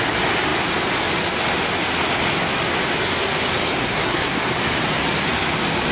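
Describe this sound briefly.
Heavy rain falling, a steady, even hiss that holds the same level throughout.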